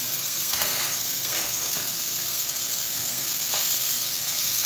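Chopped onion, bell peppers and tomato sizzling steadily in oil in a frying pan, with a few faint clicks of the spatula against the pan as it is stirred.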